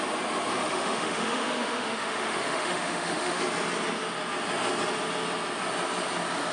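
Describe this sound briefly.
Large RC wheel loader running, its electric drive motors and hydraulic pump whirring steadily as it drives forward with the bucket raised.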